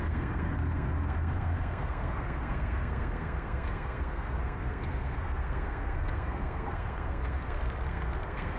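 A steady low rumble under a soft hiss, with a few faint ticks in the second half.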